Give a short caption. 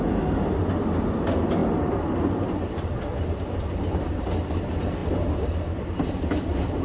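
Narrow-gauge forest railway train running along the track, heard from the driver's cab: a steady low rumble with frequent sharp clicks and clatter from the wheels over the rails.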